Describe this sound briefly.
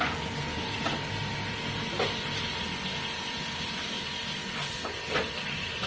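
Water running at a kitchen sink while things are washed in it, with a few sharp knocks of bowls or utensils against the basin.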